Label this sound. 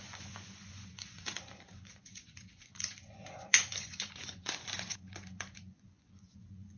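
packaging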